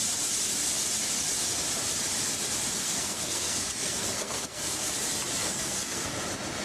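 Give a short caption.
LMS Jubilee class 4-6-0 steam locomotive Kolhapur, in 'Silver Jubilee' livery, letting off steam.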